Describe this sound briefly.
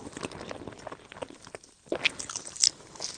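Close-miked eating: biting and chewing a tiger-skin purple rice bread roll, a steady irregular run of small crackly mouth clicks and soft chewing sounds.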